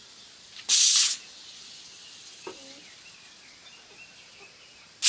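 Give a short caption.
Two sudden bursts of hissing noise.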